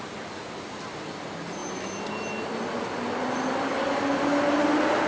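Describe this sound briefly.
EP08 electric locomotive pulling a train out of the station.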